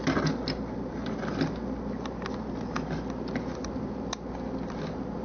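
Scattered light clicks and taps of the plastic parts of a Transformers Long Haul action figure being handled and posed, over a faint steady low hum.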